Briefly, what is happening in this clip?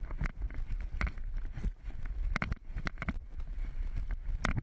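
Rapid, irregular thumping and rubbing of a body-mounted action camera jolting with each running step, with wind buffeting the microphone.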